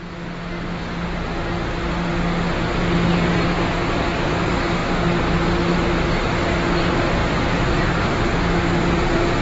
Luodong Station, Taiwan - walking out of the station
Station broadcast messages, walking out of the station, Zoom H4n+ Soundman OKM II
7 November, 08:39